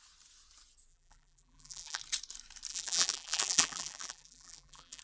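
A foil Match Attax trading-card booster pack being torn open by hand, the wrapper crinkling as it rips. It starts as a faint rustle and becomes a loud crackling tear from about two seconds in, dying away about four and a half seconds in.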